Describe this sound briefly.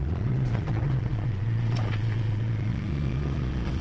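Quad (ATV) engine running under changing throttle, its pitch dropping and rising again several times, with occasional short knocks.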